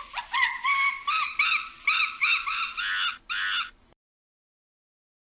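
A primate calling: a quick run of repeated high, arched notes lasting about four seconds, then cutting off suddenly.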